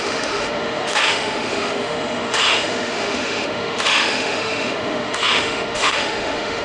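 TIG welding arc on a stainless steel armature: a steady buzz under loud hissing surges that come about every one and a half seconds as the welder works along the joint.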